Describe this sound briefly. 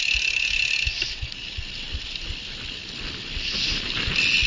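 Mountain bike riding on a sandy dirt road: a steady hiss of tyres on the dirt with rattling from the bike.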